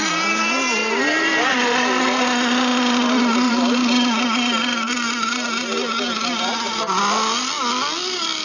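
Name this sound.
RC boat engine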